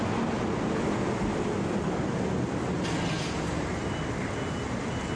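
City street traffic: a steady mix of car and truck engines and tyres, with faint repeated high beeps between about three and a half and four and a half seconds in.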